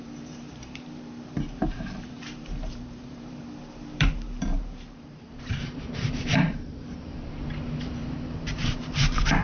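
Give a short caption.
Kitchen utensils and dishes clattering during food preparation.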